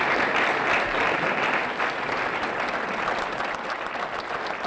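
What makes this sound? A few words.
applause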